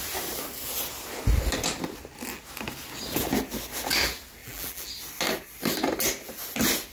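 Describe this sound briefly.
Irregular metallic clicks, taps and scraping of a hook tool and pliers against the dB-killer baffle inside a Beta RR 125 LC's exhaust silencer as it is wiggled loose.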